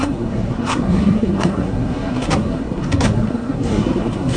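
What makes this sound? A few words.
vegetable peeler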